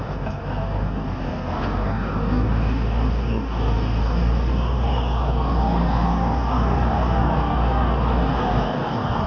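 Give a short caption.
Caterpillar motor grader's diesel engine running steadily, growing louder as the machine comes closer while working along a muddy dirt road.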